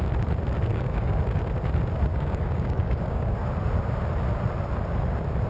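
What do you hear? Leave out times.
Airflow rushing over the wing-mounted camera of a Skywalker 1900 RC plane in flight: a steady heavy rumble of wind buffeting with hiss above it.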